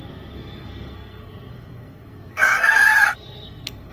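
A rooster crowing once, a short, loud call about two and a half seconds in.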